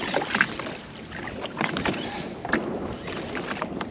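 Wind on the microphone and small waves slapping against the hull of a drifting jet ski, with irregular splashy knocks and no engine running.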